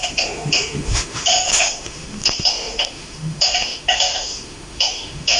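Clock ticking: a run of faint, sharp ticks at an uneven pace.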